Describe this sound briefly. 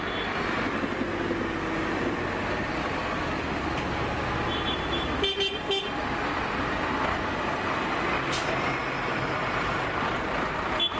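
Farm tractors' diesel engines running as they drive past one after another.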